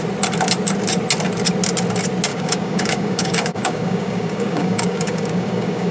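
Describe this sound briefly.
Wooden drumsticks being fitted between a snare drum's head and its slackened snare wires: irregular light clicks of wood on the drum and metallic rattles of the snare wires as they are handled, over a faint steady hum.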